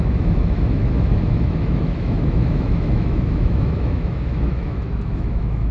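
Steady road noise inside a car's cabin as it cruises at speed: a low, even rumble of tyres on tarmac and wind on the body.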